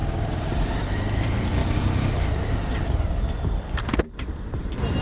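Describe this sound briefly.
Engine and road noise from a motorcycle being ridden, a loud, steady rumble that begins abruptly.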